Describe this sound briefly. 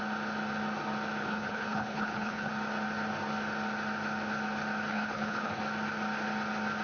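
Metal-cutting bandsaw with a 2 hp motor driving a worm gearbox, cutting through a clamped metal workpiece.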